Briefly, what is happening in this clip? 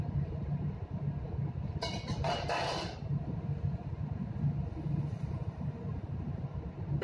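Steady low drone of shipboard machinery in a ship's galley.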